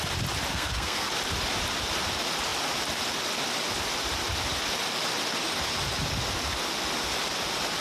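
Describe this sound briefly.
Steady rain falling on a pond's surface, an even hiss of many drops.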